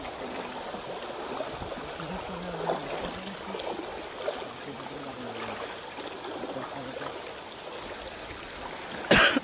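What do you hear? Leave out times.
River water flowing steadily.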